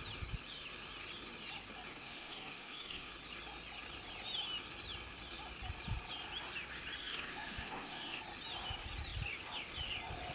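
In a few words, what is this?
cricket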